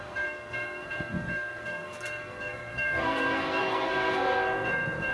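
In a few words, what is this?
locomotive horn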